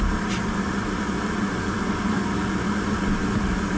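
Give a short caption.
Portable canister gas stove burner running with a steady hiss and low hum under a pot of water heating toward the boil.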